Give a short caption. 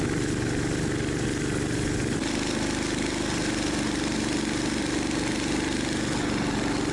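Small engine of a motorized snow tow (motobuksirovshchik) running steadily under way.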